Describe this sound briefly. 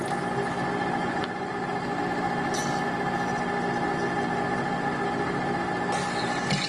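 Monarch lathe running with a steady gear whine while a twist drill from the tailstock drills a deep hole into 1144 Stressproof steel.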